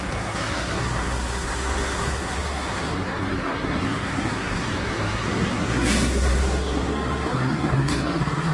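Street traffic with a Volvo–Marcopolo trolleybus pulling past close by. A low hum rises in pitch over the last few seconds, with two short hisses about six and eight seconds in.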